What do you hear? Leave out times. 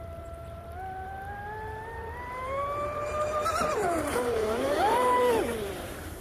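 Brushless electric motor of a fast RC speedboat whining as the boat accelerates.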